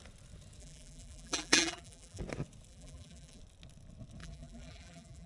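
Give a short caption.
A steady sizzle.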